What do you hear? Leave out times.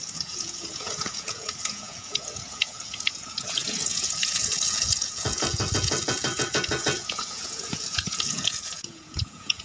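Battered cauliflower pakoras deep-frying in hot oil in an iron karahi.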